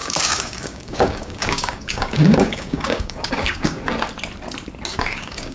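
Close-up eating of crispy Korean fried chicken: repeated crunching bites and chewing, with small clicks and smacks, and a brief hum about two and a half seconds in.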